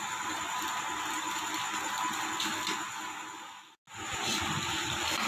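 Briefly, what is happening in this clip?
Buttered bread slices sizzling steadily as they toast in a non-stick frying pan.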